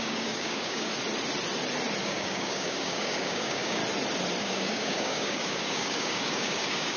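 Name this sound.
rain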